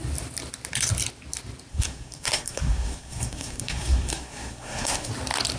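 Plastic wrapping of an L.O.L. Surprise ball being peeled and torn by hand: irregular crinkles with small sharp crackles.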